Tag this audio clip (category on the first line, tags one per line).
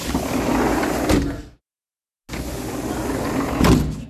Sound effects > Objects / House appliances
open
patio
slide
door
foley
Phone-recording
sliding
close